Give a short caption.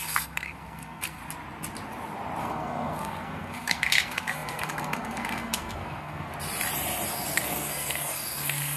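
Aerosol spray paint can hissing in long bursts of spraying, broken by several short pauses.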